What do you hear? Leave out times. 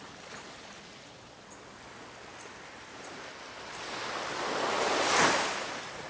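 Small waves breaking and washing up onto a sandy beach.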